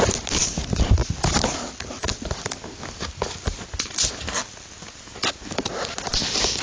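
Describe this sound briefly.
Camera handling noise: irregular knocks, taps and rustles as the camera is moved about, starting abruptly just after silence.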